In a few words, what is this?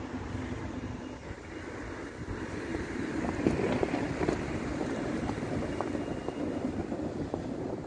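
street ambience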